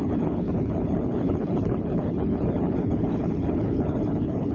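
Steady cabin noise of a Boeing airliner climbing after take-off: the jet engines and the air rushing past the fuselage, heard from inside the cabin as an even, low rumble.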